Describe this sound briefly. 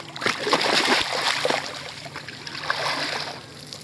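Water splashing and sloshing in bursts as a hooked tambacu thrashes at the surface.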